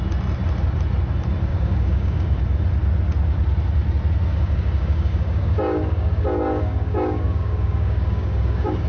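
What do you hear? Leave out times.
Freight train rumbling steadily across a river bridge behind its diesel locomotives.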